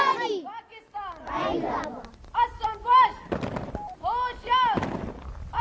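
A schoolboy singing at full shout, holding a loud, strained note that breaks off about half a second in, then several short shouted phrases that rise and fall in pitch, with a couple of brief knocks between them.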